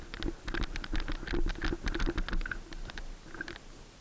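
Footsteps crunching and rustling through dry brush and twigs: an irregular run of crackles and soft thuds, loudest in the middle, thinning out near the end.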